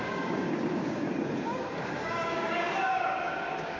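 Indistinct crowd voices and shouts in a large reverberant sports hall, with a few raised voices standing out in the second half.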